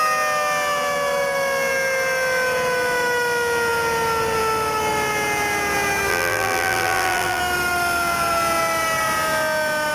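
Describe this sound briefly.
Fire truck siren winding down, its pitch falling slowly and steadily, as a mechanical siren does when coasting to a stop.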